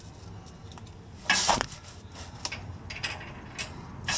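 Small metal clicks and clinks of a washer and nut being handled up against a carriage bolt, with two short, louder noises, one about one and a half seconds in and one near the end.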